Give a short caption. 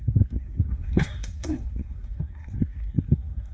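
Pot of thick chili being stirred with a wooden spoon, giving many soft, low, wet thuds.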